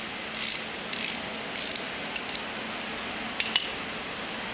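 Socket ratchet clicking on its backstrokes as a motorcycle fork's top cap is unscrewed, about two strokes a second at first, then a few sharp metallic clicks near the end.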